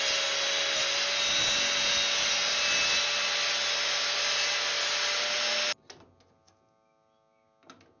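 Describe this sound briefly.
Belt grinder sanding a bubinga wood sword handle.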